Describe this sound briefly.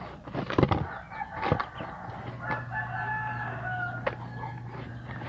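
Chickens clucking as they peck kangkong leaves from a feeding trough, with many short sharp pecking clicks. A rooster crows.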